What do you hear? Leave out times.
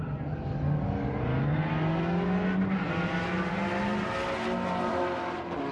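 Two race cars at full throttle down a drag strip.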